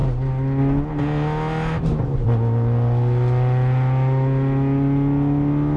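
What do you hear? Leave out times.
Honda EG Civic's engine heard from inside the cabin, driven hard on track. The engine climbs slowly in pitch under acceleration and drops sharply at several gear changes.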